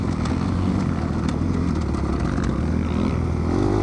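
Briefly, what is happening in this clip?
Motocross bike engine heard from on the bike, revving up and dropping back again and again as the rider accelerates, shifts and slows for the corners.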